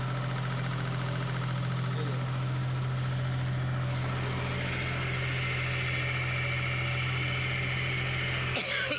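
Car-engine-driven generator running steadily with a low, even hum; a higher steady whine joins about halfway through. A short burst of clicks comes near the end.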